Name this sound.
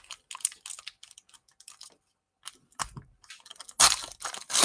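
card pack wrapper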